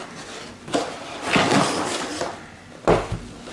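Cardboard shipping box being handled and opened, with short scrapes and rustles, then a solid thump about three seconds in as a box is set down on the table.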